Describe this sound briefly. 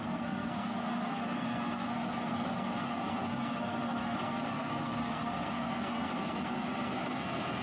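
John Deere 975 combine harvester working through barley: its diesel engine and threshing machinery run steadily, with a constant hum.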